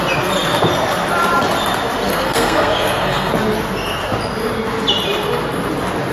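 Table tennis hall sounds: sharp clicks of celluloid ping-pong balls striking bats and tables, a handful about a second apart, with short high squeaks of sneakers on the sports floor.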